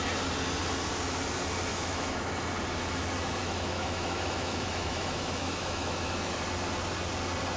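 Cessna Grand Caravan's single Pratt & Whitney PT6A turboprop engine and propeller running steadily, heard from inside the cockpit as a loud, even noise over a strong low hum.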